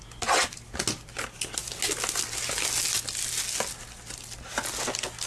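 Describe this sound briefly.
Clear plastic wrapping on a Topps Tier One baseball card pack being torn and peeled off by hand.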